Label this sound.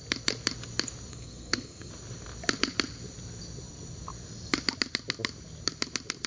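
clicking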